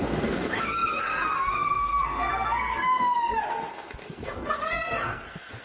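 A shower of plastic ball-pit balls pattering down. Two people then let out long, high squeals together for about three seconds, with a shorter squeal near the end.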